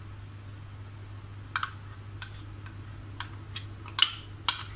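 Light clicks and taps of a metal spoon against glass bowls as thick mayonnaise cream is scraped and poured from one glass bowl into another. There are several separate ticks, the loudest about four seconds in, over a low steady hum.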